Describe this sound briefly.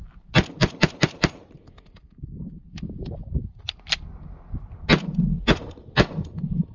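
Springfield Armory 1911 pistol in .45 ACP firing.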